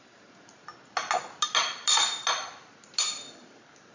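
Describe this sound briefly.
Metal spoon clinking and scraping against the inside of a glass Pyrex measuring cup while stirring diced strawberries into liquid jelly.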